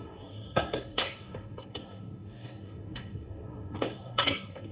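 Metal spoon knocking and clinking against a metal pot while boiled raw banana pieces are scooped out of the turmeric water. Scattered sharp clinks, the loudest about half a second in and again around three and a half seconds in.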